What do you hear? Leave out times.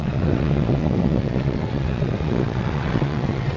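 Riding on a Honda Gold Wing motorcycle: heavy wind rushing over the microphone with the engine and tyres running underneath.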